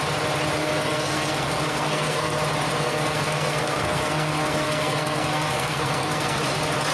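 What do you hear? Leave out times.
Steady mechanical hum of running machinery.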